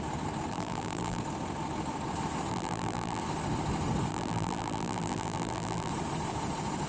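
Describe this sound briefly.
Engine of a 2011 American LaFrance Condor side-load garbage truck running while its hydraulic automated arm lifts, dumps over the hopper and lowers.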